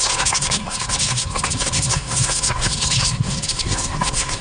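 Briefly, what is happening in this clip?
Kitchen scouring pad scrubbing a slate clock case: faint, quick, repeated rubbing strokes.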